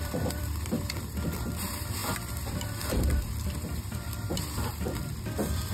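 Metal tongs clicking and scraping against a charcoal grill's wire grate while pieces of meat and vegetables are turned and shifted, in a run of irregular short clicks.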